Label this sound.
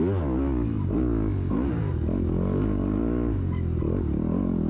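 dirt bike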